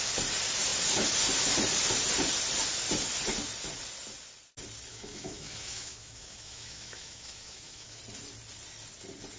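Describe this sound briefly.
Ground green-pea filling sizzling in a nonstick frying pan while it is stirred and scraped with a wooden spatula, a steady high hiss with small scrapes.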